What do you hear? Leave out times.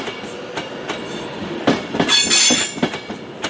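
A train running through the station.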